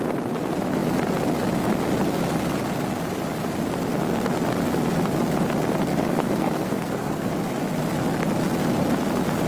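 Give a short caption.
Cabin noise of a Cessna light plane in flight: the steady drone of its engine and propeller, mixed with wind noise.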